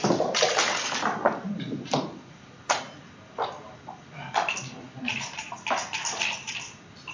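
Backgammon dice shaken in a dice cup, rattling, then thrown onto the board with a couple of sharp clacks about one and a half to two and a half seconds in; scattered clicks and taps follow.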